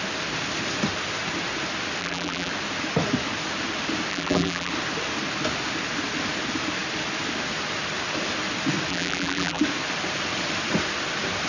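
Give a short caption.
Crabs in coconut-milk chilli gravy simmering in a pan: a steady hiss with scattered pops of bubbles bursting.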